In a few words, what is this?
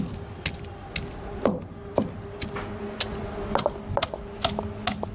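mortar and pestle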